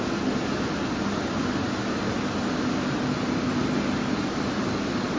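Steady background hum and hiss, like a fan or air conditioner running, with no distinct handling sounds standing out.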